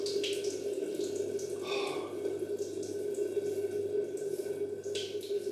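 Bathroom tap left running into the sink, a steady splash with a constant hum, too noisy. A few short scrapes of a safety razor being drawn across the cheek.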